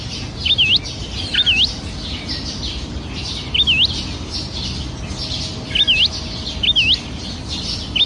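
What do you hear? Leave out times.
Flock of house sparrows chirping steadily.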